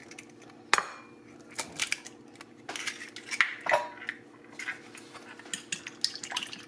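An egg is cracked open with a sharp tap about half a second in, followed by light clinks and taps on a ceramic plate. Near the end a fork clinks and scrapes against the plate as two raw eggs start to be beaten.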